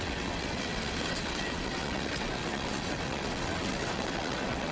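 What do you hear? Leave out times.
Empty coal hopper cars of a freight train rolling steadily past on the rails, a loud continuous running noise of wheels on track.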